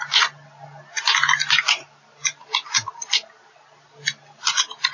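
Computer keyboard being typed on in short bursts of keystrokes with brief pauses between them.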